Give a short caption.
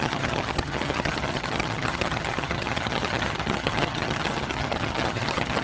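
Steady rain falling, with many small drops tapping on an umbrella held overhead.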